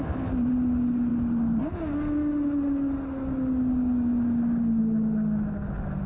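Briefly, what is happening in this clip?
On-board sound of a 1000cc sportbike on track, over wind rush. The engine runs steadily at high revs.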